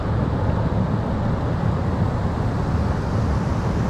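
Steady rush of a trout stream's flowing water over a riffle, an even wash of noise with no let-up.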